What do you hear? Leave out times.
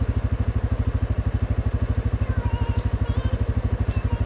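CF Moto 520L ATV's single-cylinder engine idling steadily, an even, rapid low pulsing that holds unchanged.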